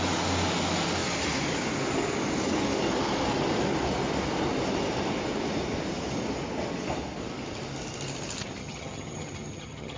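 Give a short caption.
Diesel multiple unit train departing: its underfloor diesel engine runs with a steady low hum while the carriages roll close past with a dense rumble of wheels.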